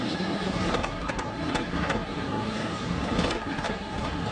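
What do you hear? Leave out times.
Steam-hauled passenger train running past, a steady rumble and clatter of coaches on the rails.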